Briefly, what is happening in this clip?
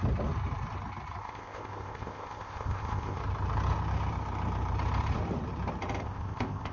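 A mobile crane's diesel engine runs with a steady low rumble.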